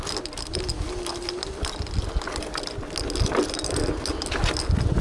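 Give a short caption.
Electric scooter ridden over a rough path, with its frame and the padlock hanging from the handlebar stem rattling and jangling in many small knocks.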